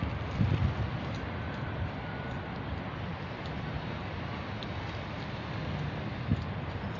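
Wind buffeting the microphone outdoors: an uneven low rumble over a steady background hiss, with a few bumps near the start.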